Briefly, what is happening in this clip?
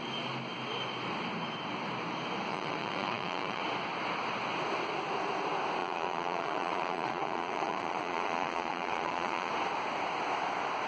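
Alstom AS 02 steel-wheeled metro train running on the rails: a steady rushing rail noise.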